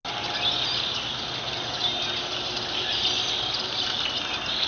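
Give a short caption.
Silence.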